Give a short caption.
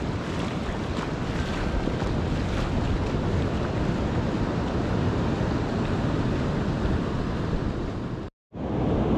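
Ocean surf washing onto a beach, with wind buffeting the microphone.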